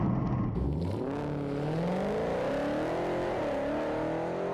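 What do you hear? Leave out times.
A drag race pass heard first from inside the Tesla Model S Plaid: steady road and tyre noise under an engine note that rises and falls again and again, from the Hellcat Challenger's supercharged V8 running alongside.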